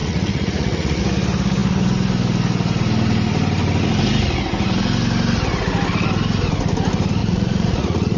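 A vehicle engine idling steadily, loud and close, with an even low firing beat throughout.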